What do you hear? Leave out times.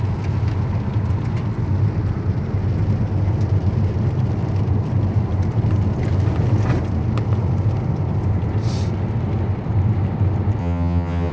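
Car driving on a wet road in the rain, heard from inside the cabin.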